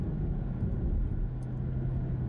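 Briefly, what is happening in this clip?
Car engine and road noise while driving, heard from inside the car.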